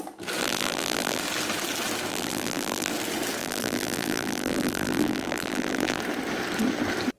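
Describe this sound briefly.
A few light knocks as the lid goes on the jar.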